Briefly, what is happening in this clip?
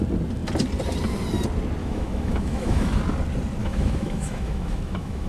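Cabin road and engine noise of a car driving in heavy rain.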